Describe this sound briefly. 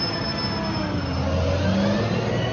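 Caterpillar 990 wheel loader's diesel engine revving up and down over and over as it works the bucket.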